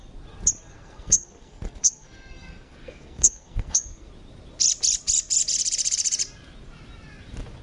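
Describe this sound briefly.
Olive-backed sunbird (sogon) calling.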